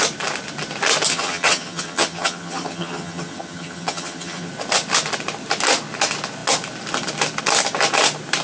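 LanLan 4x4 puzzle cube's plastic layers clicking as they are turned by hand, in irregular short runs of quick turns with brief pauses between.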